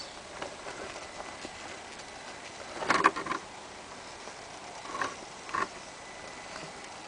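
HPI Crawler King RC rock crawler knocking and scraping against rock as it climbs and tips on a boulder. There is a loud clatter about three seconds in, then two shorter knocks later on.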